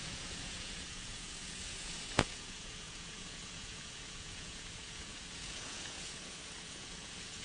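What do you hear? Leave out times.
Steady hiss of a flexwing microlight trike's cockpit audio on final approach, with a faint steady drone of its engine underneath, shifting slightly in pitch.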